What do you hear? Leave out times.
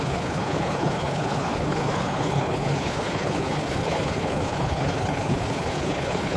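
Siemens overburden spreader and its conveyor belts running, a steady mechanical drone with a low hum, as the discharge boom dumps spoil.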